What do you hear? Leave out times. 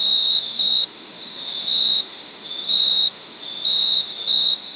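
A cricket chirping.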